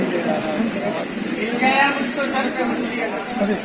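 Indistinct men's voices talking at a low level, with a steady high hiss behind them.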